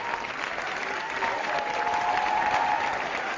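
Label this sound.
applause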